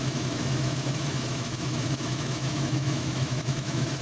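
Masala frying in hot mustard oil in a kadai, a steady sizzle, over a low, constant hum.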